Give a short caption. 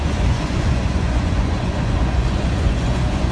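Freight cars of a Florida East Coast Railway train rolling past close by: a loud, steady rumble of steel wheels on the rails.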